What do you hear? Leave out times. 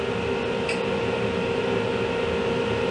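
Table saw running with a stacked dado blade, a steady motor whine throughout, with two passes cutting dados across a pine board.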